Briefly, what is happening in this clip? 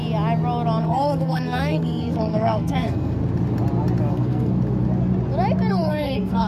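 Cabin of a 2017 New Flyer XD40 diesel city bus under way: the steady drone of its engine and drivetrain.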